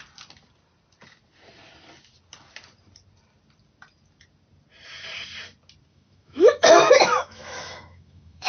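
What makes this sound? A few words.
cough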